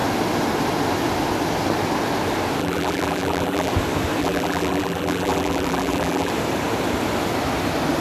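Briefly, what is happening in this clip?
Steady rush of a shallow river running over rocks and small rapids.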